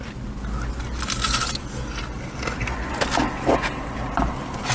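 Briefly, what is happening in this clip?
Close-up eating sounds: biting and chewing battered fried fish and shrimp, with a few sharp clicks and two short noisy bursts.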